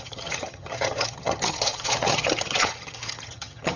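Plastic shrink-wrap crinkling and tearing as it is worked off a cardboard trading-card box, in a run of irregular crackles, over a faint steady low hum.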